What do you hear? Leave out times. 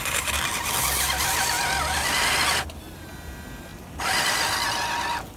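Electric motor and gears of an Axial SCX10 RC crawler whining as it pushes through snow.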